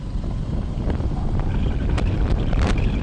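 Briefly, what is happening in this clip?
Motorcycle engine running as the bike rides along a road.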